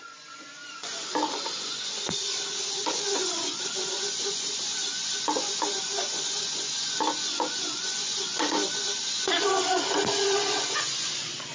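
Solid pine workpieces knocked and set down on a wooden workbench, about half a dozen sharp knocks spread through, over a steady hiss that starts abruptly about half a second in and fades near the end.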